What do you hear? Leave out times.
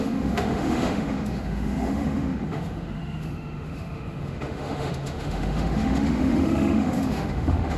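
Peterbilt Amrep side-loader garbage truck's diesel engine revving up and down over and over, with a hydraulic whine rising and falling alongside each rev and scattered metallic clanks.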